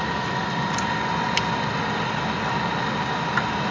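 Csepel RF 20 radial drilling machine running, its spindle drive and gearbox giving a steady hum with a steady whine. A few light clicks come through it.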